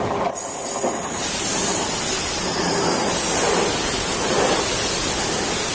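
Voyager diesel multiple unit passing close through a station at speed: a loud rushing of wheels on rail and moving air that swells about one and a half seconds in.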